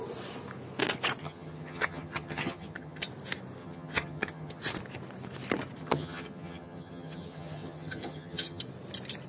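Scattered sharp metallic clicks and clinks of hand tools being handled and knocked against each other, coming in three short clusters, over a faint steady hum.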